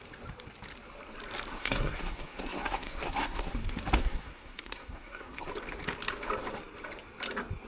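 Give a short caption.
Mountain bike riding down a rough dirt and rock trail: tyres rolling and skidding, with repeated knocks and rattles from the bike. Wind rumbles on the bike-mounted or helmet camera's microphone, and a thin high whine wavers through most of the ride.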